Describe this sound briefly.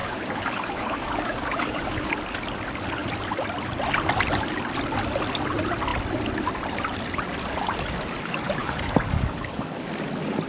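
Small stream running, a steady babble of moving water dotted with many small splashes and clicks.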